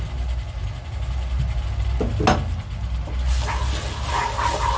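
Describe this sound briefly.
Oil sizzling in a nonstick wok as a grated paste fries, stirred with a metal spoon.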